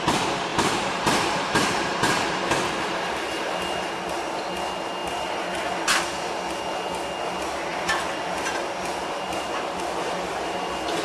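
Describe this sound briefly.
Forging machine working a red-hot steel ring in its dies.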